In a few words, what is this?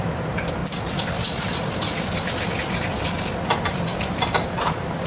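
spatula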